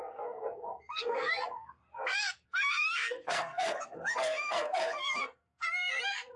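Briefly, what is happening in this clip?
Month-old Griffon puppies yelping and whining over and over in high cries that bend up and down, while being held for their first vaccination injection.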